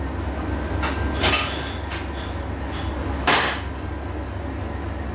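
Metal clanks from a mechanical signal box lever frame as the levers are pulled over, with a louder clank about one and a half seconds in and another about three and a half seconds in, and lighter clicks between. A steady low hum runs underneath.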